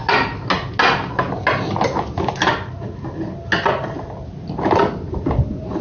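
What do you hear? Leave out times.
Allen key clinking and scraping against the bolts and metal housing of a backpack brush cutter's engine as it is fitted and worked to undo a bolt.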